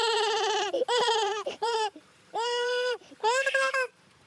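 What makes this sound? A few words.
voice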